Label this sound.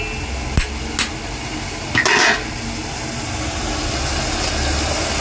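cooking pot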